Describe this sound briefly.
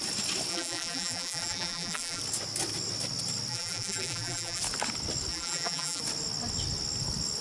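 A horse moving through a sand arena.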